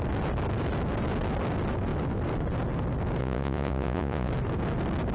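Wind rushing over the microphone of a motorcycle riding at steady road speed, with the engine running underneath.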